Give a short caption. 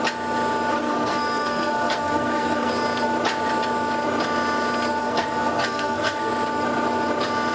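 Hydraulic forging press running with a steady motor-and-pump whine and irregular clicks while it squeezes a forge-welding-hot billet between its dies.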